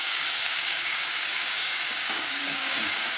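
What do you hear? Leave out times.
Chopped onions, tomatoes and red chillies sizzling in oil in an aluminium kadai while a ladle stirs and scrapes them round the pan. A few sharp clicks of the ladle against the metal.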